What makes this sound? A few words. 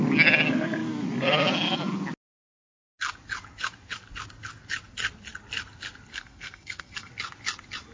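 sheep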